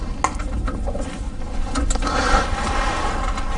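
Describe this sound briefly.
Hand ratchet clicking in short runs as it drives in the tapered bolt of an idler pulley, with light handling scrapes of tools and parts.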